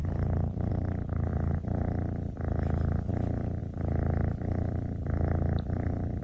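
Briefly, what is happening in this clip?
A half–Maine Coon tortoiseshell kitten purring steadily and rhythmically, close to the microphone.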